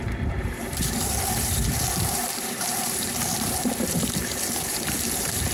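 Garden hose spraying water into a plastic 5-gallon plucker bucket, washing it down. The splashing hiss starts suddenly about a second in and then runs steadily.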